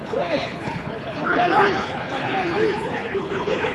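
Footballers and coaches shouting and calling to each other on the pitch, several voices heard at a distance.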